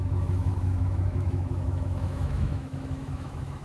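2017 Ram 1500's Hemi V8 idling: a steady low engine rumble that eases a little after about two and a half seconds.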